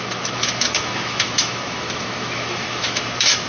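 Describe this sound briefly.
Scattered small metal clicks and taps, at uneven intervals, as a washer and nut are fitted onto a bolt by hand.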